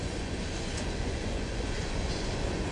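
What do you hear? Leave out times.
Empty coal hopper cars of a long freight train rolling past, a steady rumble and rattle of steel wheels on the rails.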